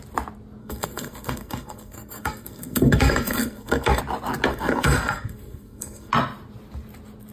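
Pizza wheel cutter rolling and scraping through a pizza's crust against a plate, a string of irregular clicks and scrapes, the loudest in a cluster about two and a half to five seconds in, with one more sharp stroke a second later.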